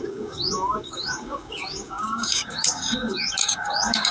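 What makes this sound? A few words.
birds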